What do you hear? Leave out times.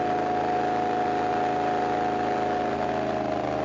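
Airboat engine and propeller running under way.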